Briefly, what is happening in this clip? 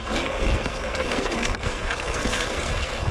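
Mountain bike riding singletrack: knobby tyres rolling over dirt and roots, the bike rattling with a few sharp knocks, over a steady rumble of highway traffic.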